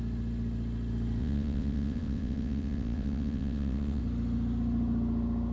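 A Rover Mini Cooper 1.3i's 1275 cc A-series four-cylinder engine running steadily at idle.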